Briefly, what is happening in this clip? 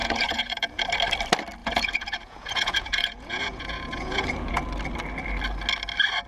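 Small off-road buggy driven over rough dirt: a steady whine from its drive over a low rumble, with constant rattling and sharp knocks from the chassis and wheels on the bumpy ground.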